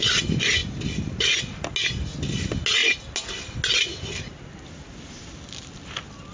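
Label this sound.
spoon stirring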